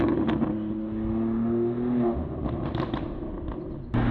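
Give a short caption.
BMW M2 G87's S58 twin-turbo inline-six running through a TFL Italy catback exhaust with its valves open, pulled hard through the gears: the pitch climbs, breaks at each upshift and climbs again.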